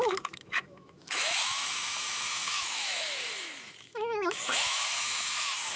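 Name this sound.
electric drill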